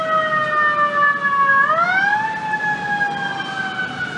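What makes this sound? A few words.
siren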